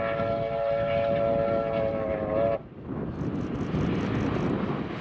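Steam locomotive R707's whistle sounding a long blast of several tones together, which cuts off sharply about two and a half seconds in. After that comes the steady noise of the working locomotive and its train running past.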